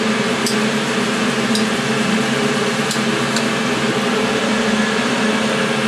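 Steady machinery hum of a ship's engine room, made of several steady tones over a constant noise, with a few faint ticks in the first half.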